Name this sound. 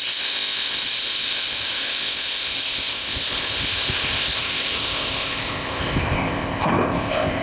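steam locomotive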